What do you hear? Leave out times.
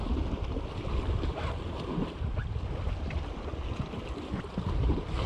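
Small sea swell washing and splashing against shoreline rocks, with wind buffeting the microphone.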